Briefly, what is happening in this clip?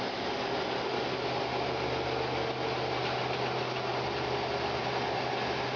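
Motor-driven plastic cutting machine running, a white plastic strip fed through it and chopped into flakes blown out of its chute. Its motor gives a steady hum and whir over a dense rushing noise that does not change.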